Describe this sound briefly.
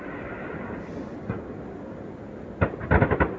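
Aerial fireworks shells bursting across the lake.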